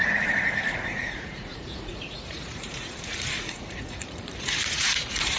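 Footsteps and rustling through dry grass and forest litter, quiet at first and growing louder with crackles toward the end.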